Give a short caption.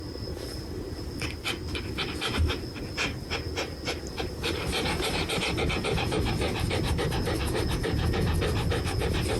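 Shiba Inu panting quickly and faintly.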